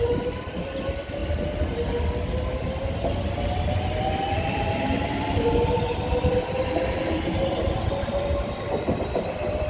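Two coupled Class 465 electric multiple units pulling away from a station platform: their traction motors give a whine that rises in pitch as the train gathers speed, over the rumble and rattle of wheels on the track.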